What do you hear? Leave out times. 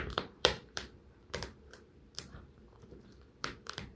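Close rubbing and handling noise: irregular small clicks and scratchy rustles.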